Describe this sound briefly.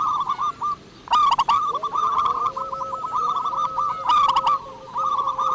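Zebra dove (perkutut) cooing.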